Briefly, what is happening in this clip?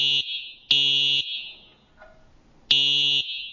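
Simplex fire alarm horn sounding the code-3 temporal pattern: three short blasts, a pause.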